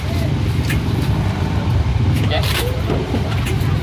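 Busy market ambience: a steady low rumble with faint voices in the background and a few brief clicks.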